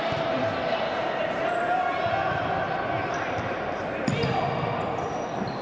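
Futsal being played on a wooden indoor court: the ball is kicked and bounces on the floor, with a sharp knock about four seconds in, over players' and spectators' shouts echoing in a large sports hall.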